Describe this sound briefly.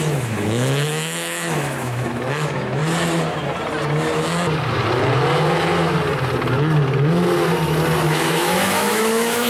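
Renault Clio rally car's engine revving hard, its pitch climbing through the gears and falling away again and again as it brakes and accelerates out of tight corners, with tyres skidding as the car slides.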